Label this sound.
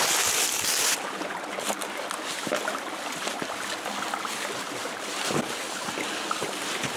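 footsteps and creek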